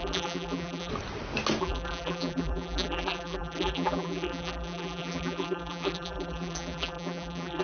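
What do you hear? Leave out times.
Close-miked chewing and wet mouth sounds of a person eating fufu with ogbono soup, with soft smacks and clicks scattered throughout. One louder, low bump comes late on.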